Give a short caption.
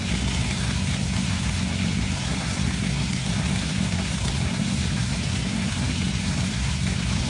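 A fire engine's motor running steadily at idle, a constant low hum, with an even hiss over it.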